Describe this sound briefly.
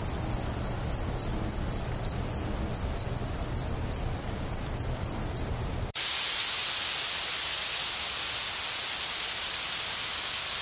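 Night insects such as crickets trilling, in three stretches that change abruptly. First a faint, high, finely pulsing chirr.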